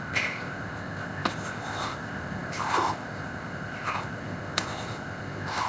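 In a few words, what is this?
spoon in pot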